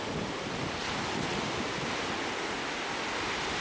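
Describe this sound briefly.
Sea surf washing and breaking near the shore, with wind buffeting the microphone in gusts.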